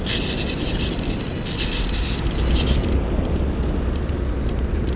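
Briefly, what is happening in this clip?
Onboard sound of a HobbyZone Champ ultra-micro electric RC airplane in flight: air rushing over the tiny onboard camera's microphone as a steady low rumble.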